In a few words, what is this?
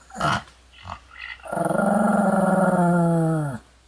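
dog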